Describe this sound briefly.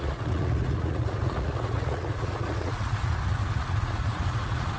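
A car heard from inside the cabin as it drives on a snow-covered road.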